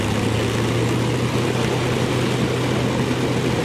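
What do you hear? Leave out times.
CAC Mustang (P-51) V12 piston engine and four-bladed propeller running steadily on the ground.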